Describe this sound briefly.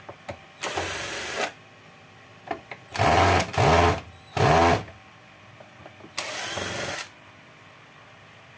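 Power screwdriver backing out the screws of an LED TV's plastic back cover: about six short runs of the motor, some with a whine that rises and falls as it spins up and slows, with a few light clicks of handling and screws before the first run.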